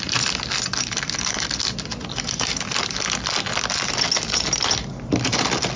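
Plastic bag crinkling and rustling, with small clicks, as pieces of costume jewelry are handled and unwrapped, with a brief lull about four and a half seconds in.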